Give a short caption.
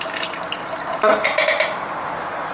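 Vodka poured over ice into a stainless steel cocktail shaker, with a few sharp clinks along the way.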